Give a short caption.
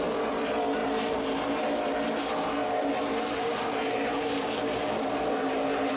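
NASCAR stock cars' V8 engines running on the track, a steady drone of several tones that shift slowly in pitch.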